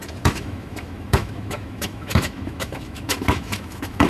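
A basketball dribbled on an asphalt driveway: about five sharp bounces, roughly one a second.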